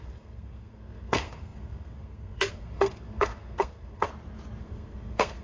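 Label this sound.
baton strikes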